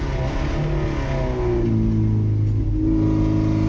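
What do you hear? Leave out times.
Race car engine heard from inside the cockpit, pulling hard at near-steady revs with the pitch slowly climbing.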